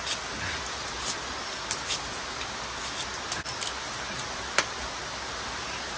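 Large knife whittling a thin strip of green bamboo, a few sharp irregular clicks as the blade bites and shaves the cane.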